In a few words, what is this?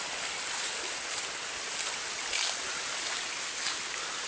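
footsteps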